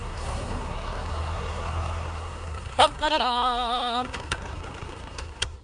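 Tractor engine idling with a steady low rumble, with a short warbling tone about two and a half seconds in and a few clicks after it; the engine sound cuts off suddenly near the end.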